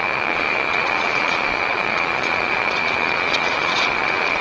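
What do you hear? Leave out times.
Crickets trilling steadily on one high pitch over heavy microphone hiss.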